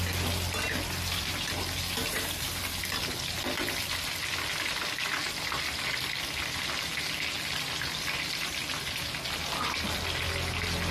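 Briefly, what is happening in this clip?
Eggplant and green chillies frying in a wok, with a steady sizzle and a metal spatula stirring and now and then knocking against the pan. A low hum runs underneath.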